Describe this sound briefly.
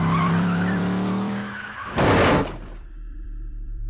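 Car chase between a Ford Mustang GT 5.0 and a Chrysler 300C, two V8 cars, revved hard with the engine note climbing and dropping again and again through gear changes. Tires skid and squeal, and there are several sudden sharp knocks.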